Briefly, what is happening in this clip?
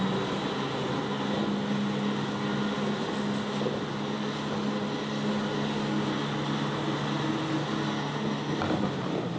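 A motor running steadily at constant speed: a low hum of several steady tones over a loud rushing noise, starting and stopping abruptly.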